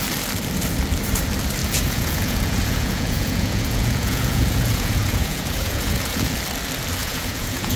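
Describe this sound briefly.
Outdoor street ambience in light rain.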